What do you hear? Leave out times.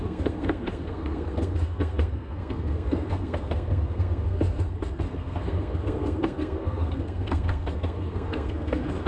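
Alishan Forest Railway narrow-gauge train running, heard from the cab: a steady low rumble with irregular clicks and knocks of the wheels over the rail joints.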